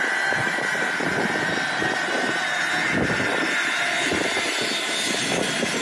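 Qantas Airbus A380's four Rolls-Royce Trent 900 jet engines at takeoff thrust as the airliner rolls down the runway: a steady jet roar with a high whine. Wind buffets the microphone in irregular thumps.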